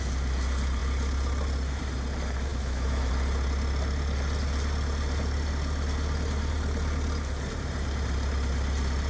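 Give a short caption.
A 1945 jeep driving on a rough dirt road, heard from a camera mounted on the vehicle: a heavy, steady low rumble of engine and road and wind noise.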